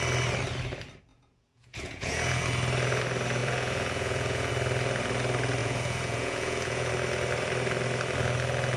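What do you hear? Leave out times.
Electric hand mixer with twin beaters running steadily as it beats a thick cake batter.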